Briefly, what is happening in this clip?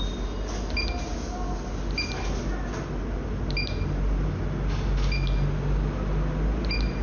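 Front-panel buttons of a Vertiv ITA2 6 kVA online UPS beeping with each press as the settings password is keyed in. There are a few spaced beeps with soft button clicks.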